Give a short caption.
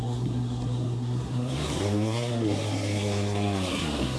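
Engines of a 2JZ-swapped BMW 335i and a built Audi RS3 running steadily as the two cars roll at low speed.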